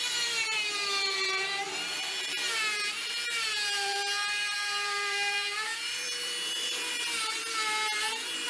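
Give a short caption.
Corded Dremel oscillating multi-tool cutting into a round log jammed in a bandsaw blade.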